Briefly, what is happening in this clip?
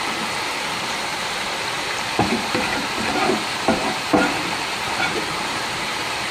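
Spatula scraping and knocking against a skillet as the last of the fried potatoes and onions are scraped out, a handful of scattered scrapes and taps over the steady sizzle of the hot pan.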